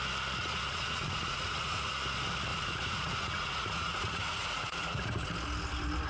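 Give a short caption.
Zetor 9540 tractor's diesel engine running steadily under load while pushing snow with a front plough.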